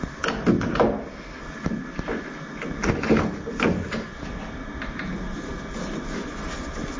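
Scattered knocks and clicks of a VW T4 van door handle being handled and fitted into the door, most of them in the first half.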